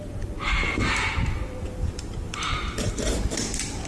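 Cardboard box being cut open with a snap-off utility knife: two short scraping cuts through the tape and wrap, about a second in and again near three seconds, with light clicks and knocks as the box is handled.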